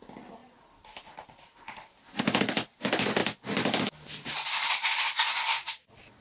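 Rubbery scraping and rubbing as silicone mold parts are handled and pressed together, then a hiss lasting about a second and a half.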